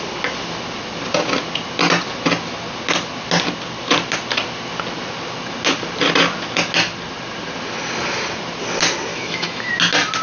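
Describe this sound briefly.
Hobby knife scraping and picking old glue off the top of a wooden cuckoo-clock bellows chamber, in short irregular scrapes and clicks.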